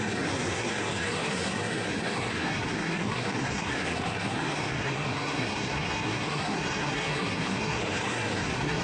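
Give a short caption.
Union Pacific mixed freight train's cars (gondolas, hoppers and a centerbeam flatcar) rolling past at close range: a loud, steady rumble of steel wheels on the rails.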